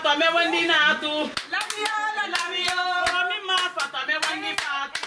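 Hand clapping at a steady beat of about two to three claps a second, starting about one and a half seconds in, under a voice singing long wavering notes.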